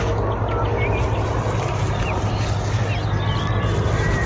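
Birds chirping faintly outdoors, short scattered chirps and whistles over a steady low rumble.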